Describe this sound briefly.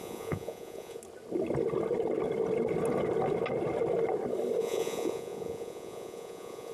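Scuba diver breathing through a regulator underwater.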